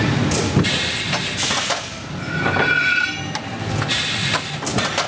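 Clutch-factory shop-floor noise: machinery running with a steady air hiss, scattered metallic clicks and clanks, and a brief whine about halfway.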